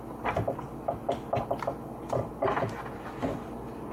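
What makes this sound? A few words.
eating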